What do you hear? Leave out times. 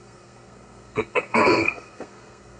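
A cat batting at a grounded dragonfly on a tile floor.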